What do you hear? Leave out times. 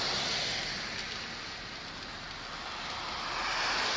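Winter storm wind with precipitation.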